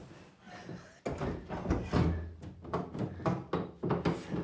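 A series of irregular knocks and clatters, starting about a second in, with some muffled voices.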